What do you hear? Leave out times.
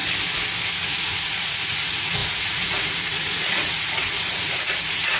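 Chopped onion and garlic sizzling steadily in olive oil in a frying pan, with a few short clicks and scrapes as zucchini halves are hollowed out.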